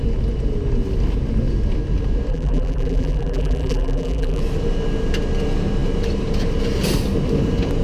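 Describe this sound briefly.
R32 subway train running along the track.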